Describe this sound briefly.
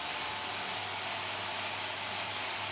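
iRobot Roomba robot vacuum running as it cleans, a steady, even hiss from its vacuum motor and brushes.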